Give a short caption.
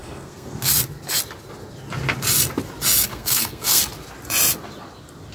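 Aerosol cleaning spray squirted onto a small ATV engine in a string of short hissing bursts, a dozen or more, some in quick runs of three or four.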